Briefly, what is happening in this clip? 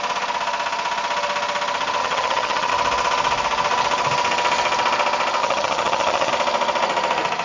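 Scratch-built oscillating-cylinder model steam engine running on steam from its hot brass boiler with the gas burner off, a rapid even chuffing beat over a steady hiss, gradually getting louder.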